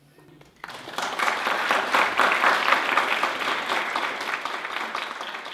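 Audience applauding, starting about a second in, loudest soon after, then slowly dying away.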